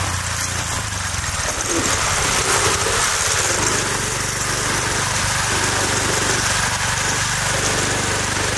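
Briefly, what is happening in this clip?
Street traffic: motor scooters and cars passing, with steady engine and tyre noise.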